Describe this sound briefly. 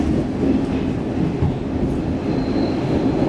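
Stockholm Metro C14 train running, heard from inside the car: a steady rumble of wheels and running gear with scattered clicks of the wheels over the rail.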